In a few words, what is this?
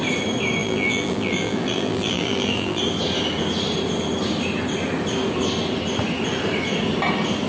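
chirping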